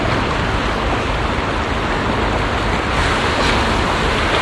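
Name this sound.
ocean waves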